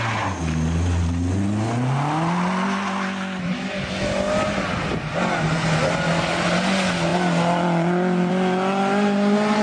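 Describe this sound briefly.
Ford Escort Mk1 rally car's four-cylinder engine revving hard at stage speed.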